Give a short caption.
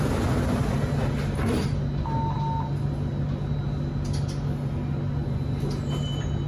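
Alstom Metropolis C830 metro train at a station: rapid door-closing warning beeps.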